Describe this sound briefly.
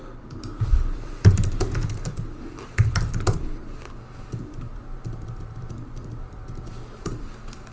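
Computer keyboard being typed on in irregular spurts of keystrokes.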